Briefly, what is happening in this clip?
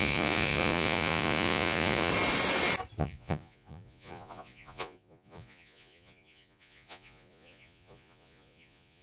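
Angle grinder cutting a steel pipe.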